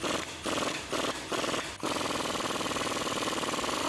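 3/8-drive pneumatic impact wrench on the rear spindle nut, hammering in short bursts, then hammering continuously from about two seconds in as it takes the nut off. Near the end a whine rises and then falls.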